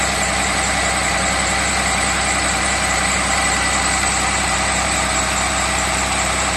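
6.7-litre Cummins turbo-diesel straight-six running steadily above idle, at about 1280 RPM, on HythanolPLUS hydrogen-based liquid fuel. It runs smoothly, without misfires.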